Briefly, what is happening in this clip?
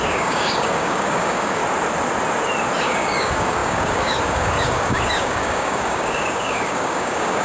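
Wild birds chirping and calling outdoors.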